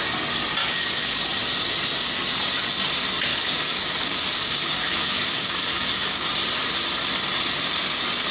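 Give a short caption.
Bathroom sink faucet running steadily into the basin while hands are washed under the stream.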